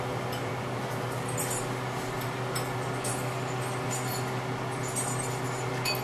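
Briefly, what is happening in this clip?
A steady mechanical hum with several held tones, like a kitchen appliance or fan running, under light clinks of dishes and glassware.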